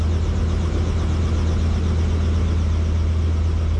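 Helicopter engine and rotor noise: a loud, steady low drone with a fast, even pulsing above it.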